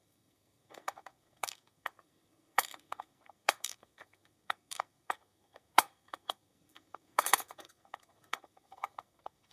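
Small brass pins from an Abus 72/40 padlock core clicking as they drop one by one onto a plastic pin tray, mixed with metal clicks from handling the core. The sharp clicks are irregular and start about a second in.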